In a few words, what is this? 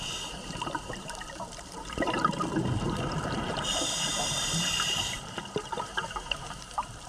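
scuba regulator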